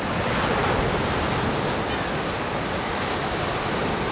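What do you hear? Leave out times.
Sea surf washing steadily, with wind blowing on the microphone.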